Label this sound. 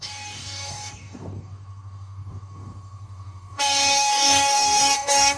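train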